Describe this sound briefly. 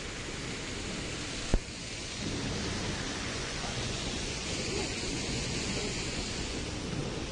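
Steady rushing hiss of an indoor water-wall fountain falling into a pool.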